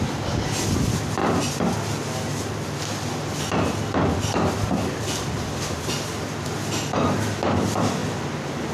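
Butcher's cleaver chopping mutton on a round wooden chopping block: sharp, irregular chops that come in clusters of two or three, about ten in all.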